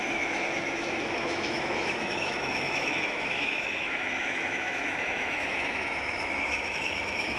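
RC scale model Kirovets K-700 tractor driving through soil, its drive motor and gearbox giving a steady mechanical whine whose pitch wavers slightly as it changes speed.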